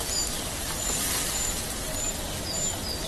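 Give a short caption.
Ground onion paste hitting hot oil with whole spices in a pan.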